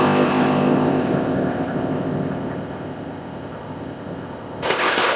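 The long rumbling tail of a loud boom in the anime soundtrack, a noisy rumble fading slowly over about four seconds. About four and a half seconds in, a faint hiss with a few light clicks takes over.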